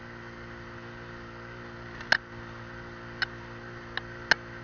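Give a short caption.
Motorcycle engine running steadily at cruising speed, recorded from the bike itself, with sharp clicks and knocks at irregular intervals, a score or so of them.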